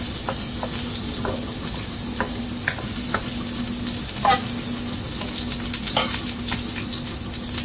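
Ginger pieces sizzling in hot oil in a wok, with a wooden spoon knocking and scraping against the pan now and then as they are stirred. A steady low hum runs underneath.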